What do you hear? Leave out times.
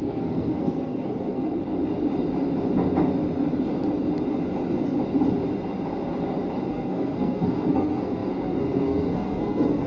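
The Sancaka stainless-steel passenger train running along the track: a steady rumble of wheels on rail.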